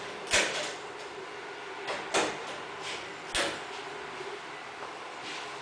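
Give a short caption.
Steel kart lift trolley and the kart chassis on it clanking as the kart is tilted into a diagonal position.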